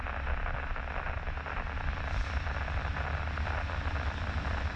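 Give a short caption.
Norfolk Southern freight train's diesel locomotives running, a steady loud rumble with engine noise.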